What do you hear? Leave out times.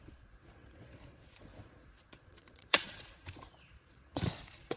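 Dry sticks being gathered and handled on leaf litter while a fluffy fire starter is readied for a small fire lay: a dozen or so short, sharp cracks and rustles at irregular intervals.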